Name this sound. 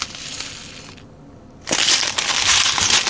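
plastic bag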